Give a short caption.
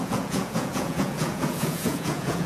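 Garden-scale model steam locomotive.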